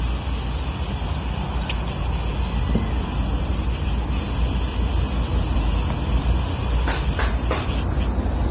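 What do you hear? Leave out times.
Aerosol can of Sea Foam spraying through a red extension straw into a lawn mower's oil fill, a steady hiss, with a few light handling clicks.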